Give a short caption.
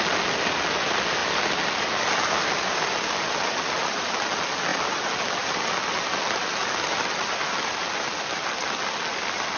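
Heavy rain falling steadily: a dense, even hiss with no distinct drops or breaks.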